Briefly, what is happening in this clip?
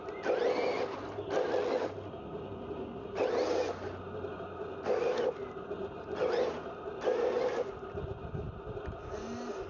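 Radio-controlled toy tanks running, their small electric drive motors and cheap plastic-geared gearboxes whirring in repeated short start-stop bursts as the tracks move over gravel.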